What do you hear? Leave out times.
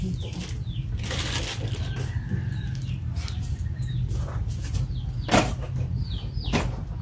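Short high chirps from a small animal that fall in pitch, coming in twos and threes, over a steady low hum.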